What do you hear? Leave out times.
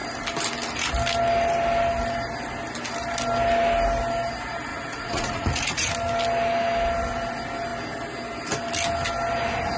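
Shark upright vacuum running with its brushroll off while pushed back and forth over an area rug.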